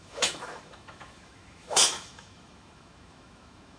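Two golf shots about a second and a half apart, each a sharp crack of a club striking the ball; the second is the louder. A steady hiss of rain runs beneath.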